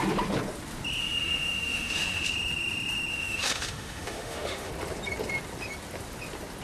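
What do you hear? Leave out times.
Steady rain falling.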